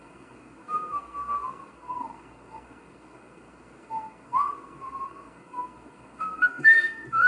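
A man whistling a slow tune through pursed lips, one note at a time with short gaps between notes. The notes are louder and higher near the end.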